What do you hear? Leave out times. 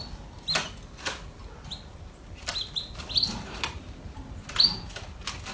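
Canaries moving about their wire cages: short wing flutters and light knocks.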